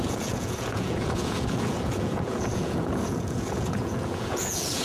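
Wind buffeting the microphone: a steady low rumble with a few faint ticks. Near the end there is a short hiss with a falling whistle-like tone.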